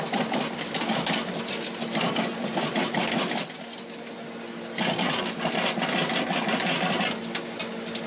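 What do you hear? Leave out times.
Excavator bucket tipping soil and stones onto a belt conveyor: repeated bursts of clattering, scraping rubble over the steady hum of the excavator's engine.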